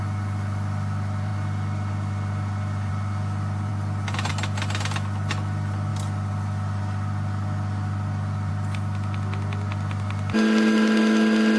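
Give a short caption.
A steady low hum.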